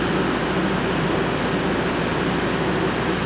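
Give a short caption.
Engine of the machine holding the truck bed on its boom, started just before and running steadily with an even low drone.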